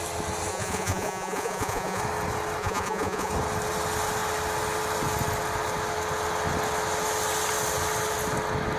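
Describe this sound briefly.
Bobcat 773 skid-steer loader's diesel engine running steadily as it works gravel. The sound breaks off sharply several times, and the later stretches are quieter and noisier.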